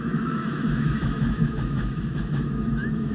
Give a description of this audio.
Sound recording of a train crossing (contact microphone)